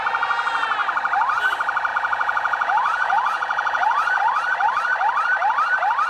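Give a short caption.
Several vehicle sirens sounding at once, overlapping.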